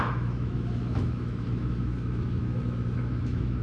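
A steady low hum, with a short knock of a knife against a wooden cutting board just after the start as cooked steak is sliced.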